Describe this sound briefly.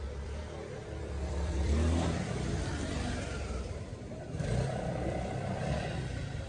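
Motor scooter engine idling steadily, a low even hum with a fixed pitch.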